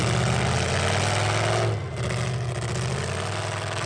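Demolition derby pickup truck's engine revving under heavy throttle as it pulls away, the pitch climbing for about two seconds, dipping briefly, then running on.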